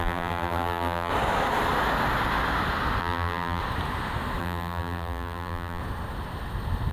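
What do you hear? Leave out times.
Wind buffeting the microphone with road rumble from the moving ride.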